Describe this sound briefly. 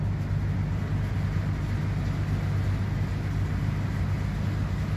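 A large wellboat's diesel machinery runs with a steady low drone as the vessel manoeuvres off its berth.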